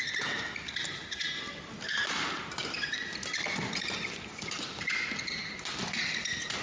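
Badminton rally: the sharp crack of rackets striking the shuttlecock about once a second, with short high squeaks of players' shoes on the court mat between the hits.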